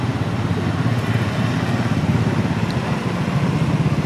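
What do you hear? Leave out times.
Steady low drone of a motor vehicle engine running, unchanging in level.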